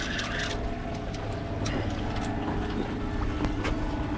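Boat motor running steadily, a low rumble with a steady hum, and a few faint clicks over it.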